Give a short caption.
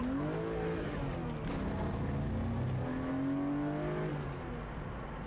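BMW E36 M3's S52 inline-six accelerating, heard from inside the cabin.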